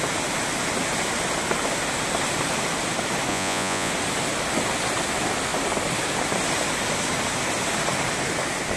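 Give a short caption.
A flood-swollen, muddy stream rushing and churning through its channel in a steady, loud rush of turbulent water.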